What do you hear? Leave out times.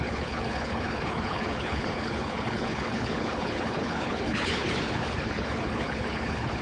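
A fire engine's diesel engine idles steadily.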